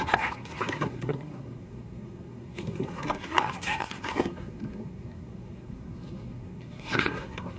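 Large glossy pages of a photobook being turned by hand, giving three bursts of paper rustling and flapping: at the start, around three to four seconds in, and again near the end. A steady low hum runs underneath.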